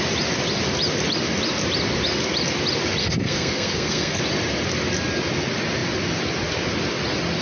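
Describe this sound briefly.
Wind rumbling on the microphone.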